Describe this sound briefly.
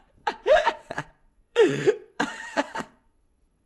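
A man laughing hard in several separate bursts, with short silences between them.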